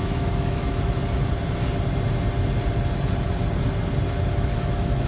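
Steady low drone of a ship's machinery heard on the bridge while under way: a deep engine rumble with a constant hum and a hiss of ventilation.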